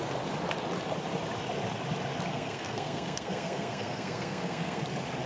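Shallow creek water rushing over rocks and boulders: a steady, even rush with a few small splashes.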